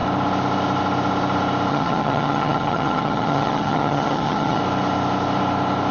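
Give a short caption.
Workshop air compressor running steadily, supplying a paint spray gun.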